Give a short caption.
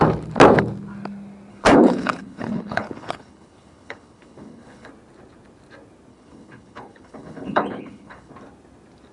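Hard knocks and clunks of handling.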